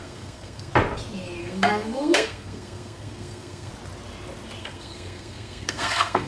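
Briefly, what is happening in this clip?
Metal spatula stirring thick chicken rendang in a wok, scraping and knocking against the pan over a low sizzle.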